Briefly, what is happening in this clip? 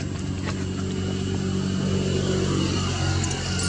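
A motor vehicle passing by.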